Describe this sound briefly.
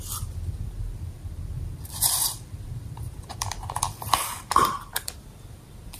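Irregular clicks, taps and short rustles of small plastic toys and containers being handled and set down.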